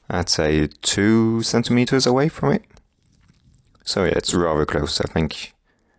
Speech > Solo speech
250728 Rode NT5-O Speech test
Subject : Testing 3 microphones in my reverbery room (Sennheiser MKE-600 , NT5 cardioid and omni capsule). At night with my house-mate sleeping and maybe a little ill so my voice isn't probably in it's best shape but tada. Date YMD : 2025 July 28 Location : Albi France. Rode NT5 with a omni capsule with a pop filter. Weather : Processing : Trimmed and normalised in Audacity. Notes : Speaking in a corner, into a clothes closet (to minimise the reverb by absorbing it with the clothes and shield it from the room via the doors.).
gear-testing, hardware-testing, Male, microphone-test, nt5-o, Omni, pop-filter, rode, test, voice